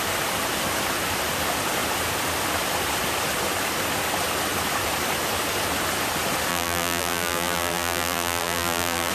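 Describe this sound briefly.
Small two-tier mountain waterfall pouring over rocks into a stream: a steady, even rush of falling water.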